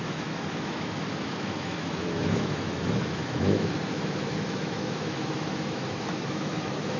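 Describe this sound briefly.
Tuk-tuk engine idling, heard from the open passenger seat, with surrounding traffic noise in a jam.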